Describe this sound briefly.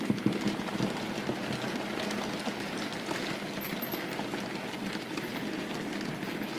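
Märklin HO scale model freight train of open coal wagons rolling past on the track, its metal wheels clicking over the rail joints.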